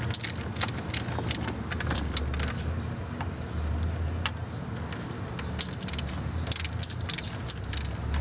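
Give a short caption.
Ratchet wrench clicking in quick runs as it snugs down the thermostat housing bolts, over a low steady rumble.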